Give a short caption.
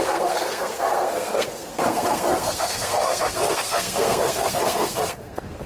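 Hose spray jet of water striking a fiberglass boat deck and side wall, rinsing off deck cleaner, with an uneven splashing hiss.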